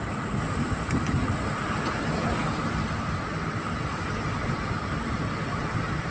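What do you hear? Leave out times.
Steady road and engine noise heard inside a moving car at highway speed.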